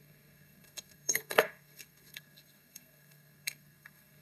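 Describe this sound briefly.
Small metal lock parts and a padlock being handled on a workbench: scattered light clicks and clinks.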